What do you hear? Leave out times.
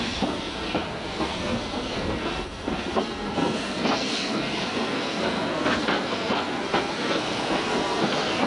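Narrow-gauge Beyer Peacock 2-4-0 tank locomotive No. 11 'Maitland' pulling its train away, heard from a carriage: steam exhaust beats and hiss over the clatter of carriage wheels on the rails, the beats coming closer together as the train picks up speed.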